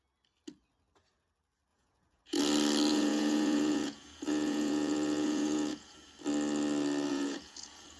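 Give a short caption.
Light clicks and knocks of handling.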